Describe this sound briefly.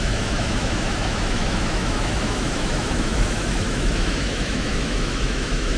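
Black Linn Waterfall on the River Braan crashing through a rocky gorge: a steady, even rush of falling white water.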